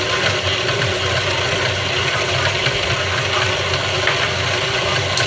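Tilt-head stand mixer running steadily at a constant speed, its flat beater mixing cake batter in a stainless steel bowl.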